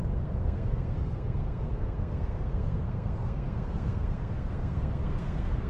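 Steady rushing noise with a heavy low rumble: wind buffeting the microphone over the distant roar of Iguazu Falls.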